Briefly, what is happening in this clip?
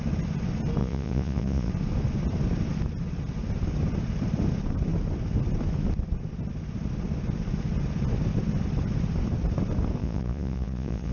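Rental go-kart engines idling together while the karts sit still in a queue, a steady low rumble with no revving.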